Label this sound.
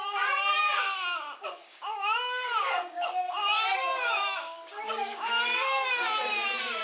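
baby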